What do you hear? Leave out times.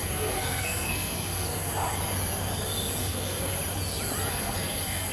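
Outdoor ambience.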